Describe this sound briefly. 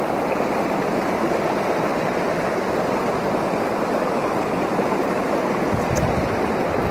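Storm floodwater flowing.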